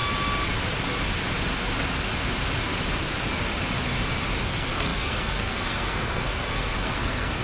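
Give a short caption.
Steady low rumble of vehicle engines idling, with general road-traffic noise.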